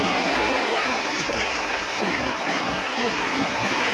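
Sea surf washing against the shore: a steady, even hiss with a low rumble underneath.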